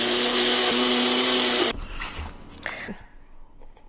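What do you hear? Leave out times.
A Ninja single-serve blender runs steadily, blending a smoothie with frozen fruit.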